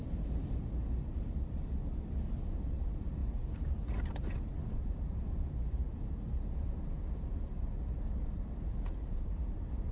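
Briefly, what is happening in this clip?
Steady low rumble of a vehicle driving on a snow-covered road, heard from inside the cab.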